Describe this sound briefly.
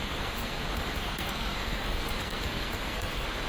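Keystrokes on a computer keyboard: single clicks at an irregular pace.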